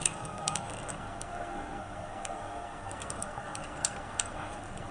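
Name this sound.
samosa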